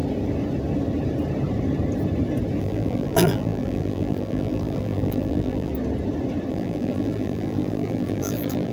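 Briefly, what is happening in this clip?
Steady low rumble of a car's engine and tyres heard from inside the cabin while driving slowly.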